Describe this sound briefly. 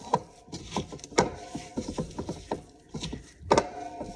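A hand mixes and squeezes shaggy sourdough dough in a stoneware bowl, working in a little extra water to bring the dry dough together. The sticky dough gives irregular squishes and slaps, with sharp knocks against the bowl.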